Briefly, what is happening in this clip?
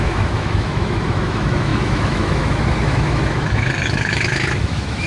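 Steady low outdoor rumble.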